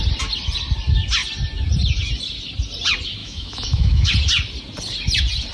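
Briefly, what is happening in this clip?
Small birds chirping, many short, sharp calls repeated throughout.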